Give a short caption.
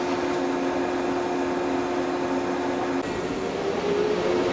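JR 115 series electric train at a station, humming steadily.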